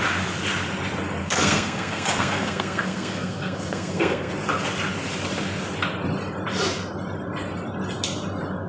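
Cloth and apron rustling and handling noises as an apron is put on and tied, with a sharp knock about a second in and smaller knocks after, over a steady low hum.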